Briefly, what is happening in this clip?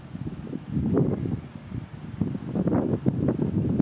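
Wind buffeting the microphone in uneven gusts.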